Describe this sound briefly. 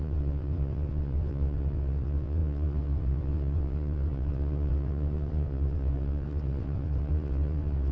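BMW 760 running at autobahn speed: a steady, loud low rumble of engine and road noise.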